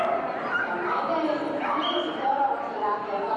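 A dog whining and yipping over people's chatter in the hall.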